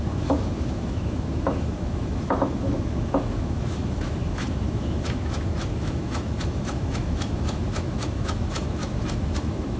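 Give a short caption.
Kitchen knife slicing carrot into julienne on a plastic cutting board.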